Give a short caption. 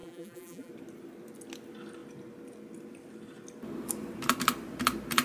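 Typing on a computer keyboard: irregular key clicks over a steady low hum.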